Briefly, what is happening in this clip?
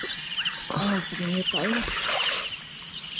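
Outdoor pond ambience: a steady high-pitched insect drone with short snatches of voices.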